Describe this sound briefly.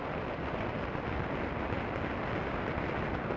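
Steady wind roar buffeting the microphone of a motorcycle-mounted camera at highway speed, with road noise mixed in.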